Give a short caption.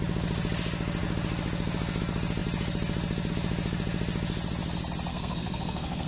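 Large belt-driven table circular saw ripping a teak log: a bright, high cutting hiss over the steady pulsing drone of the drive engine. The cutting sound swells and fades several times as the log is pushed through and fed back for the next pass.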